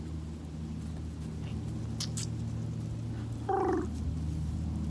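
A duck gives a short, rattling call about three-quarters of the way through. A steady low hum runs underneath.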